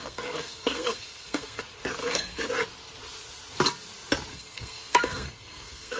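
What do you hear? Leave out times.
Sliced onions sizzling in hot ghee while a steel spoon stirs them, scraping and knocking against the metal pot again and again.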